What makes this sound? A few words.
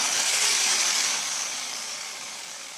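jigsaw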